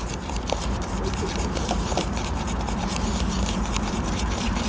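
Wooden stick stirring wet fish-meal paste bait in a plastic bowl: a steady run of small scratchy scraping strokes as the bait is mixed.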